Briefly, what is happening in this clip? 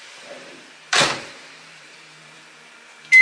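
Countertop oven range.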